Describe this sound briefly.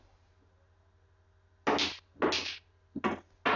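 Tabletop mini pool table in play: the cue strikes the balls and they knock against each other and the cushions.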